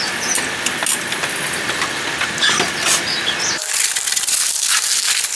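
Dry Quikrete concrete mix pouring from its paper bag into a steel wheelbarrow: a steady hiss that starts about three and a half seconds in. Before it, scattered light clicks and taps against outdoor ambience.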